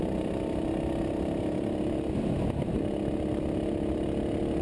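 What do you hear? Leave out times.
Go-kart engine running hard under the driver, its pitch dipping and rising as the throttle is lifted and reapplied through the corners.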